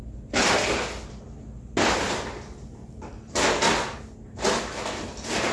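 A cat attacking a nearly empty dry cat-food bag, the bag crinkling and rustling in a series of short bursts as it is pounced on and pushed about. The sharpest, loudest crackle comes about one and a half seconds in.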